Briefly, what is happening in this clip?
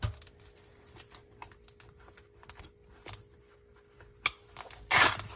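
Velcro hook-and-loop ripping apart on a nylon plate carrier.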